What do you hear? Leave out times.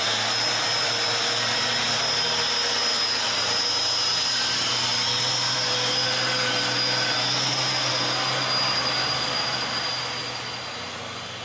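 Heavy diesel cargo trucks driving past close by, engines running loud and steady with a high whine over them.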